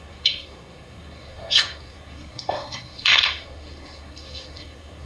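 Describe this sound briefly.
Light kitchen handling sounds as sliced garlic is scattered over mackerel pieces in a clay pot: a few soft, brief clicks and rustles.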